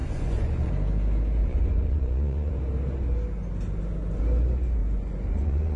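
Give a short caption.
Inside the cabin of a 1995 New Flyer D40LF bus: its Detroit Diesel Series 50 engine and Allison transmission give a steady low rumble.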